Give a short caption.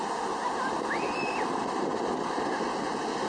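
Large fountain's water jets rushing and splashing steadily back into the basin.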